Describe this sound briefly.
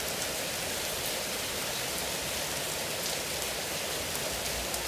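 Steady heavy rain falling, a continuous even hiss.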